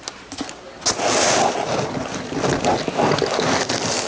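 Hands rummaging in a cardboard shipping box and pulling out a coiled MIG welding gun cable: rustling and scraping of cardboard and packaging with small knocks. It starts about a second in, after a quieter moment of a few light clicks.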